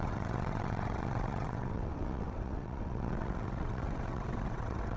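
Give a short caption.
Harley-Davidson Sportster 1200 Forty-Eight's air-cooled V-twin running steadily while being ridden.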